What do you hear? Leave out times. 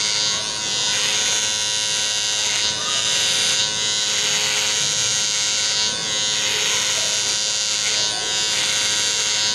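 Electric hair trimmer running with no guard, cutting hair: a steady motor buzz with a strong high whir.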